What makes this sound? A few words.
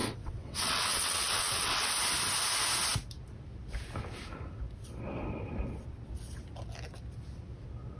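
airbrush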